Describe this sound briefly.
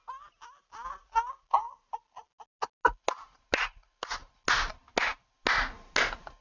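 A man laughing almost without voice, with a few faint wheezes.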